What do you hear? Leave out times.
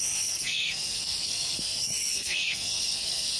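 Cicadas singing in a high-pitched, pulsing buzz.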